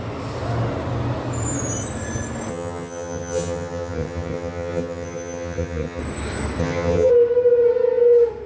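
Heavy truck passing on the street with a steady engine and road rumble, then a horn sounds one steady blast of about a second and a half, the loudest sound here.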